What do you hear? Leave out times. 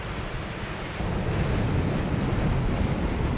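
A mixed flock of shorebirds and gulls calling on the mudflat over a low rumble.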